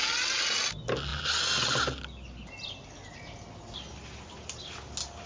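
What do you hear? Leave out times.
Power drill running in two short bursts.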